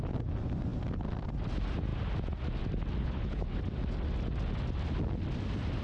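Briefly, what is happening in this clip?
Steady wind rushing over the microphone of a moving motorcycle, with the bike's running noise underneath.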